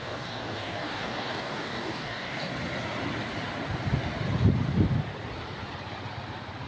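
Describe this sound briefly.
An SUV driving through shin-deep floodwater, its tyres throwing up a rushing spray that swells as it passes.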